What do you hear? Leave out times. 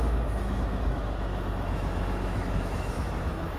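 Case International 9180 articulated tractor's 375 hp diesel engine running steadily.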